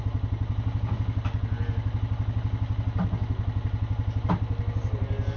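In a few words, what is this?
ATV engine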